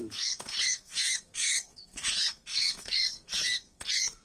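Newly trapped red-whiskered bulbul giving harsh, scolding squawks in quick succession, about two a second, the alarm of a freshly caught wild bird being handled.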